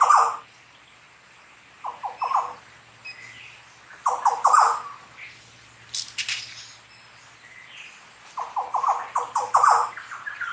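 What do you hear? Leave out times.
Wild Australian birds calling in bushland.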